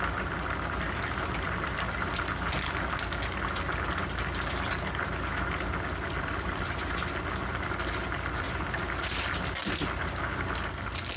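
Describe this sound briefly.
Pot of stew simmering on a gas stove: a steady bubbling hiss over a low hum.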